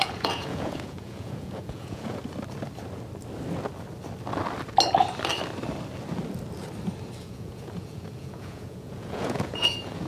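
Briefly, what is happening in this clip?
Light clinks of paintbrushes against hard painting ware, water jars and palettes.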